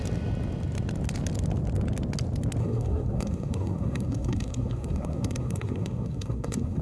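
Charcoal fire burning under a grill grate: a low steady rumble with scattered sharp crackles and pops, one of them louder about three-quarters of the way through.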